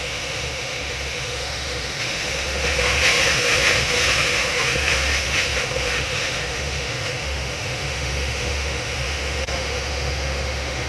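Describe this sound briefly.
Chicken pieces sizzling in a steel pot over a gas flame while being stirred with a wooden spatula, the sizzle louder in two stretches during the stirring.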